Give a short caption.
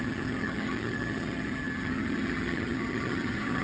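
Quad bike (ATV) engine running under way on a dirt track.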